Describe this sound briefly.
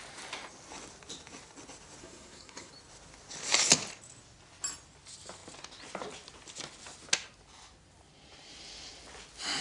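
Pencil writing on a sheet of paper: irregular scratching strokes.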